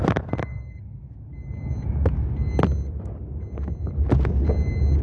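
Hyundai Verna running in third gear, heard from inside the cabin as a low engine and road rumble. Sharp knocks and rubbing from the phone being handled come over it, several close together at the start and a few single ones later, and a short high warning beep sounds about once a second.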